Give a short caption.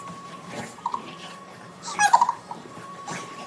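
Dogs play-growling and yelping during rough play.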